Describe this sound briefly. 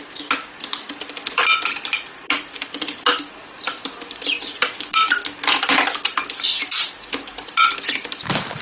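Small balls on a toy pool table clicking and clacking against each other and the cushions, in quick irregular knocks, as a budgie pushes them around.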